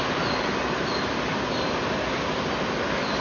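Steady outdoor background noise, with a bird repeating a short high chirp about every two-thirds of a second.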